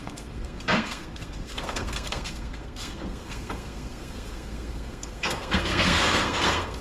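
A kitchen oven door opening with a sharp knock about a second in, then a few small clicks as a foil-covered baking dish goes onto the wire rack, and near the end a longer scraping rush as the rack and dish slide in and the oven door shuts.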